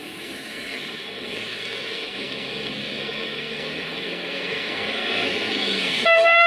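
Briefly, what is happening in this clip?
CFR 060-EA electric locomotive approaching, its running noise growing steadily louder.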